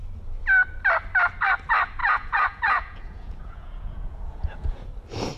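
A series of eight turkey yelps, loud and evenly spaced at about three a second, each note breaking in pitch. A couple of seconds later there is one short, noisy burst.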